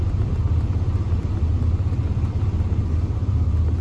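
A 1999 GMC Jimmy's 4.3-litre V6 engine idling steadily, warmed up, a constant low hum with no revving.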